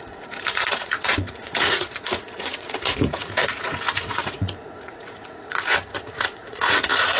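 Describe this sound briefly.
Tape and plastic wrapping being peeled and ripped off the cell pack of a 36 V lithium e-bike battery: irregular crinkling and tearing.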